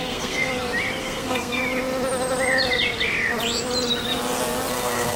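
Honeybee buzzing in flight, a steady hum that wavers slightly in pitch.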